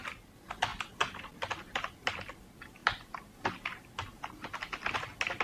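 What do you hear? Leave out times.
Typing on a computer keyboard: an irregular run of key clicks with brief pauses between bursts.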